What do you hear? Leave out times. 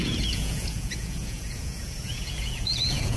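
Savannah ambience: birds chirping.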